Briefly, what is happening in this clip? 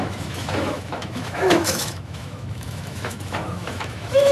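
Rummaging through a heap of paper, cardboard and toilet-paper rolls, with irregular rustling and clattering.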